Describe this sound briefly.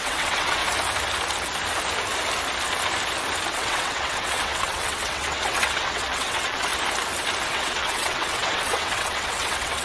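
Steady rain falling, an even hiss of many drops.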